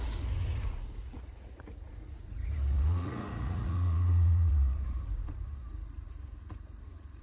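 Subaru Outback engine revving under load as the car tries to pull itself out of soft ground. The revs climb about two and a half seconds in, are highest around the middle, then fall back.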